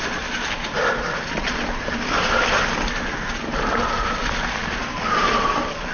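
Electric mountain bike riding along a dirt trail: steady tyre and wind noise, with a short swelling sound about every second and a half.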